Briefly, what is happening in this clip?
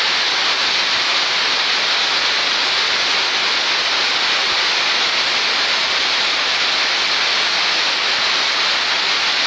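Heavy downpour: rain falling in a steady, dense hiss.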